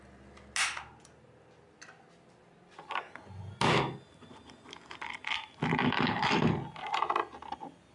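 Metal clicks and clacks of an air rifle's folding bipod being handled and set. There is one sharp, loud snap about three and a half seconds in, then a quick run of rattling knocks.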